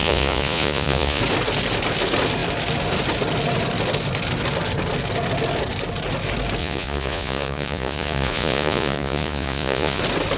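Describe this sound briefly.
Heavy rain falling on a car's roof and windshield, heard from inside the car's cabin as it drives.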